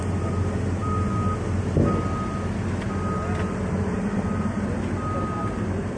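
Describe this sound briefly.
Heavy open-pit mining machinery running with a steady low hum.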